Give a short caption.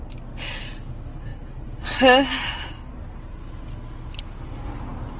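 A woman crying: gasping, breathy inhalations and sniffles.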